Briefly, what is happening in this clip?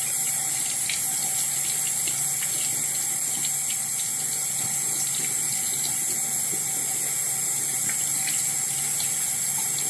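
Bathroom sink tap running steadily into the basin, with water splashing as soap lather is rinsed off a face.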